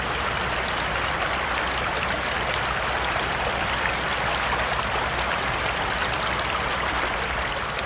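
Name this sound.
stream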